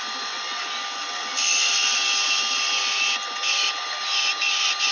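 Drill press motor running with a hole saw in the chuck. About one and a half seconds in, the saw bites into a thin wooden board with a loud, high-pitched cutting noise that holds for a second or two, then comes and goes in several shorter bursts as the cut is fed in.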